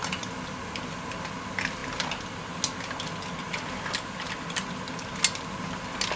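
Mussel shells clicking and clattering against each other and the pan as they are stirred with wooden spatulas: irregular sharp clicks, the loudest about two and a half and five seconds in, over a steady background hum.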